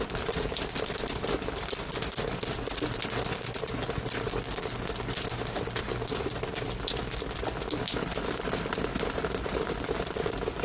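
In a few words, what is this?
plastic cup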